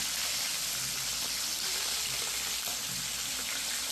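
Whole fish frying in hot oil in a skillet: a steady, loud sizzle with occasional pops from the oil.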